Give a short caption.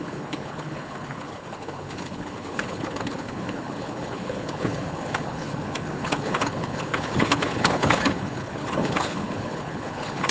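Open game-drive vehicle driving along a rough dirt track.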